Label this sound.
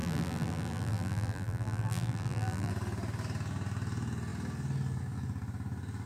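motorcycle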